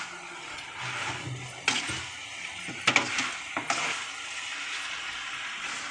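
A metal spatula stirring chicken pieces frying in an aluminium kadai, scraping the pan with a steady sizzle, with a few sharp clinks against the pan about one and a half, three and three and a half seconds in.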